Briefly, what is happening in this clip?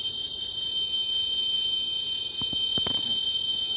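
A chorus of cicadas singing: one steady, unbroken, high-pitched drone.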